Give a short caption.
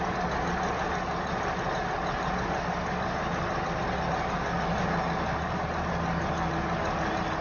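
Large farm-machinery engine running steadily at a constant speed.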